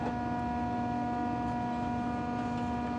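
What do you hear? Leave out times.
Steady electrical hum, a buzz with several even overtones.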